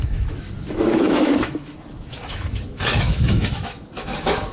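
Haul Master BigFoot steel hand truck being grabbed and tipped back by its handle: the metal frame clatters and rattles in a few separate bursts, the loudest about a second in.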